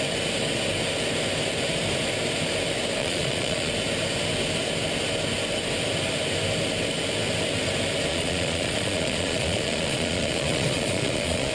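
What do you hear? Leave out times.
Aero L-39 Albatros jet trainer heard from inside the cockpit in flight: the steady rush of its turbofan engine and airflow.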